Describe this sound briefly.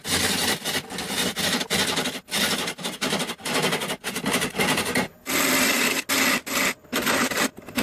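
A steel turning tool scraping and cutting into an irregular, out-of-round wood blank spinning on a wood lathe: a continuous rasping that keeps breaking off, as the edge meets and leaves the uneven wood.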